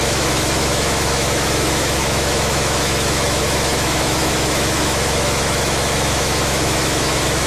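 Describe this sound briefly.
Mini paddy huller running under load, driven by a 17 hp single-cylinder gasoline–LPG dual-fuel engine: a loud, steady mechanical din of engine and milling machinery at constant speed while hulled rice streams out of the chute.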